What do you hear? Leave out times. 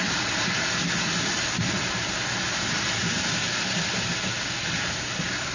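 Diced fresh tomatoes sizzling in a hot stainless steel skillet with sautéed onions and spices.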